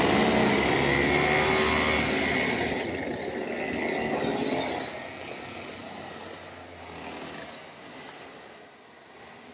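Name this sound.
kart engine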